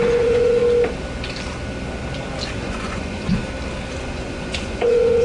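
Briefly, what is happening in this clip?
Telephone ringback tone heard over a phone's speakerphone: two rings of a steady dual tone.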